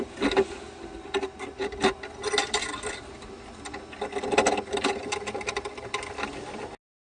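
Screwdriver turning the worm screw of a steel hose clamp: spurts of quick, light clicking as the screw threads ride the band's slots, with short pauses, cutting off abruptly about six and a half seconds in.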